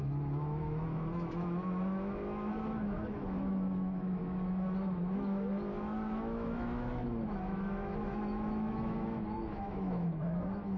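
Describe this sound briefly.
Rally car's engine heard from inside the cabin at full stage pace.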